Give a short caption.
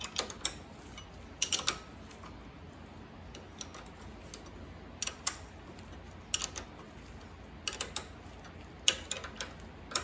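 Socket ratchet clicking in short, irregular runs as a bolt is driven into a nylon-insert lock nut, over a steady low hum.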